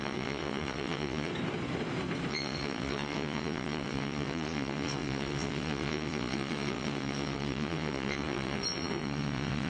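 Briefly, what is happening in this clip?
Caterpillar 320D tracked excavator running and manoeuvring: a steady diesel engine and hydraulic drone whose note shifts with load, with scattered metallic clicks and clanks from the steel tracks and undercarriage.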